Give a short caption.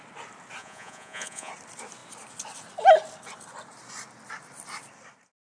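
St. Bernard dog panting and moving close to the microphone.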